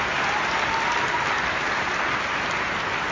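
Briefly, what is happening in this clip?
A large crowd applauding.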